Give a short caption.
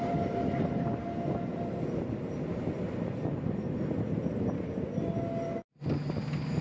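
Running diesel bus heard from inside the passenger cabin: steady engine and road noise.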